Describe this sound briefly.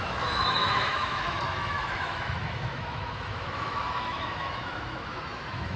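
Indoor gymnasium hubbub with voices, short high squeaks of sneakers on the hardwood court, and ball bounces.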